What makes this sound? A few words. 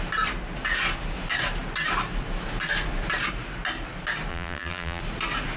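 wok stirring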